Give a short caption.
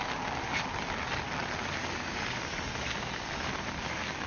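Heavy rain pouring down steadily, with scattered sharp drop hits close to the microphone.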